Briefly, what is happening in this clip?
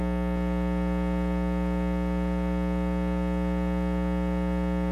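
Steady electrical mains hum, a buzz made of many evenly spaced overtones that holds unchanged.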